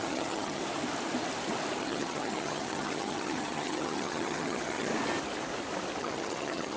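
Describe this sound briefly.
Fast-flowing river water: a steady, even rush of the current.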